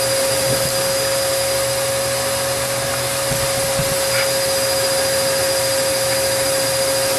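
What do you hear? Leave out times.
Bissell AeroSwift vacuum cleaner running steadily, with bursts of crackling and crunching as it sucks up crunchy debris.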